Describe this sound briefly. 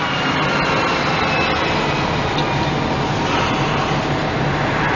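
Nova Bus RTS-06 diesel transit bus pulling out and driving past close by.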